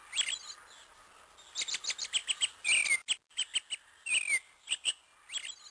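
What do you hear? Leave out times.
Birds chirping in quick trills with short whistled notes sliding downward.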